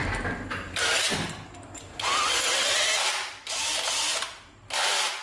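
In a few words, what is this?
cordless drill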